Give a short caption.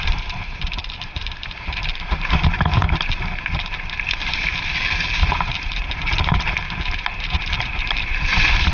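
Santa Cruz Blur LT2 full-suspension mountain bike ridden fast down dirt singletrack.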